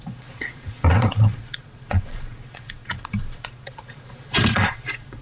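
Soft clicks and taps of craft tools being picked up and set down on a work desk, the loudest a rustling knock about four and a half seconds in.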